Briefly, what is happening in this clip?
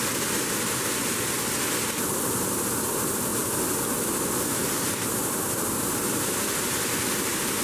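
Water pouring through a river sluice gate and churning into white water below the weir: a loud, steady rush.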